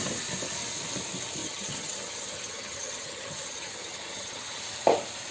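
Prawns and spices sizzling in a pot on high heat while chunks of gourd drop in, a steady frying hiss that eases slightly as the pot fills, with a sharper knock about four and a half seconds in.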